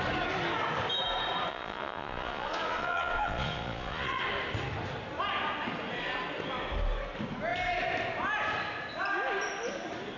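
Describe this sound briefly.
Volleyball rally in a gymnasium: the ball struck several times, sharp slaps that echo through the hall, with players and spectators calling out throughout.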